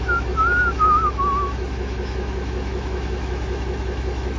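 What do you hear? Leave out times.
Foden recovery truck's diesel engine running steadily to work its crane as the FV432 engine pack is lowered.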